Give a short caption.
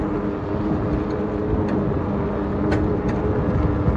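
Aventon Aventure 2.0 e-bike rolling along a paved path: a steady hum that rises slightly in pitch, with wind rumbling on the GoPro microphone in gusts.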